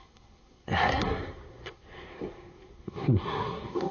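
A man lets out a long sigh about a second in, then makes a short wordless sound that falls in pitch, in dismay at the mixer's melted drive outlet. Faint small clicks come from fingers handling the plastic.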